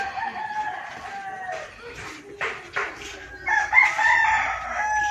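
A rooster crowing twice: two long, drawn-out crows, each held and then dropping in pitch at the end, the second one louder.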